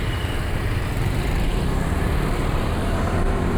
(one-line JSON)
{"title": "Minsheng W. Rd.Zhongshan Dist. - Walking along the MRT route", "date": "2014-01-20 16:50:00", "description": "Walking along the MRT route, Walking in the streets, Traffic Sound, Motorcycle sound, Binaural recordings, Zoom H4n+ Soundman OKM II", "latitude": "25.06", "longitude": "121.52", "timezone": "Asia/Taipei"}